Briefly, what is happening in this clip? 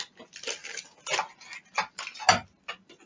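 Stiff plastic MRE ration pouches crinkling and rustling as they are handled and opened, with irregular clicks and clinks of items and a knife against a stainless steel compartment tray.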